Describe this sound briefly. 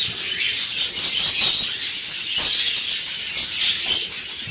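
Many small caged songbirds in an aviary chirping and calling together, a dense, unbroken chatter of high chirps.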